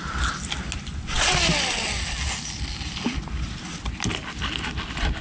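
Fishing rod being cast with its reel: a whoosh of rod and line about one and a half seconds in, fading away, then a single sharp click near four seconds in, among small handling clicks.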